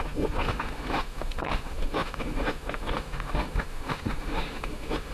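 Close-miked chewing and lip-smacking of a mouthful of seafood boil: many short, irregular wet clicks and crunches.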